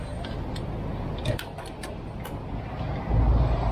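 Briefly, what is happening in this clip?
Steady low motor-vehicle rumble with a few light clicks.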